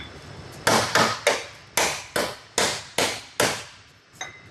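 Sledgehammer blows driven through a steel pipe onto the crash-damaged steel inner fender apron of a Toyota Prado, knocking the bent metal back into shape: a run of about eight sharp strikes at two to three a second, with a fainter knock near the end.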